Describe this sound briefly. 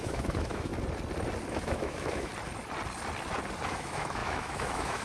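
Light helicopter landing on a helipad.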